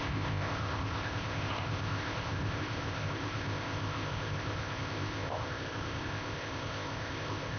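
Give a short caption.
Steady electric hum of a kitchen fan running, with a low drone that holds unchanged throughout.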